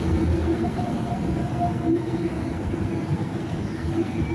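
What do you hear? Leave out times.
Street ambience of road traffic: a steady hum of vehicles on a highway, with a couple of brief knocks.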